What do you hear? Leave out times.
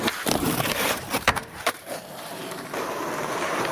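Skateboard wheels rolling over rough asphalt, broken again and again by sharp clacks of tails popping, trucks and boards hitting a concrete ledge, and landings.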